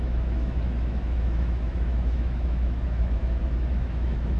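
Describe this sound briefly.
Electric commuter train running across a steel truss railway bridge, with a steady low rumble from the wheels and running gear.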